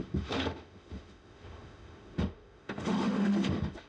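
Heavy lithium deep-cycle battery being handled into a plywood battery box on rubber matting: a few wooden knocks, one sharp thump as it is set down, then about a second of scraping as it is pushed into place.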